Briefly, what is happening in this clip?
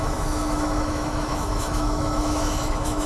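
Bench grinder running with a steady motor hum while a thin shiny metal strip is held against the wheel, giving an uneven grinding hiss. The cut edges are being ground level and smooth.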